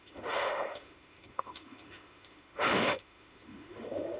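Knitting needles ticking faintly as stitches are worked, under soft breathing, with one louder breath, a sigh, about three seconds in.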